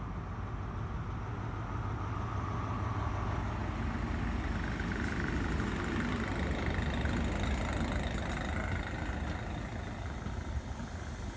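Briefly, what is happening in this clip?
A diesel High Speed Train (InterCity 125) passing through a station.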